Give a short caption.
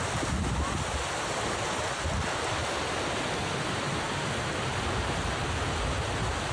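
Small waves washing and lapping onto a sandy beach, a steady hiss of surf, with irregular low thumps of wind on the microphone.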